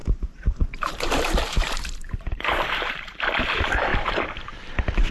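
A hooked bass thrashing and splashing at the water's surface as it is reeled up beside the boat, with the splashing heaviest about halfway through. Scattered small clicks and knocks sound throughout.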